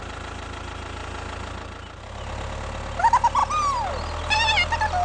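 Steady low engine drone, like a tractor idling, accompanying a DIY toy mini tractor. The drone shifts about two seconds in, and short squeaky high-pitched voice cries come in the second half.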